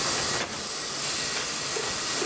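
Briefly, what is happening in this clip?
NSW 59 class steam locomotive 5917 standing at the platform, hissing steam steadily, with a thin steady whine over the hiss.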